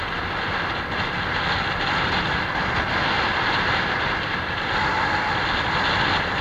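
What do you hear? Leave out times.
Honda PCX scooter on the move: engine and road noise mixed with wind rushing over the microphone, growing gradually louder.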